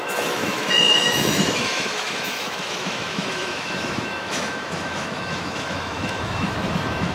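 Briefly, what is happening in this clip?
Amtrak Coast Starlight's Superliner passenger cars rolling past on the rails, with a thin steady high-pitched whine over the rolling noise.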